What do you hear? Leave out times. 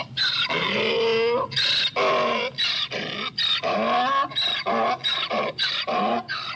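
Donkey braying: long wheezing calls.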